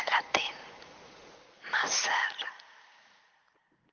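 Whispering voice on a film soundtrack: two short, breathy whispered phrases, one at the start and one about two seconds in, each trailing off in an echo, fading out near the end.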